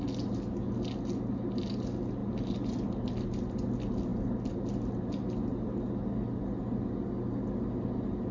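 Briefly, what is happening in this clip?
Sticky, syrup-soaked motichur pearls being scooped and squeezed by hand into laddus, with irregular small squishing and crackling sounds over a steady low hum.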